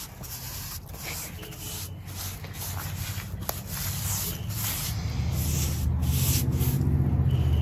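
A paintbrush scratches wood stain onto a dry, rough wooden post in repeated back-and-forth strokes, with short pauses between them. A low rumble builds through the second half and becomes the loudest sound.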